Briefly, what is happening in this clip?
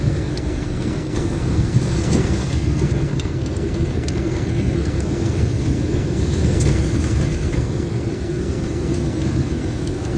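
Car driving on a rough dirt road, heard from inside the cabin: a steady low rumble of engine and tyres, with a few brief knocks from bumps.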